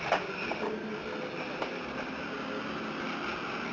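The small electric motors and plastic gearbox of a 1/32-scale mini RC crawler whine steadily as it drives. There is a single knock about a third of a second in.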